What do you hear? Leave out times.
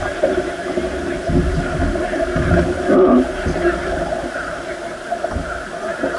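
Wooden river boat being rowed.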